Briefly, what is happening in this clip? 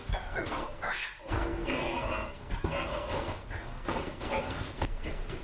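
Piglets squealing loudly in distress at being caught and held up by their hind legs.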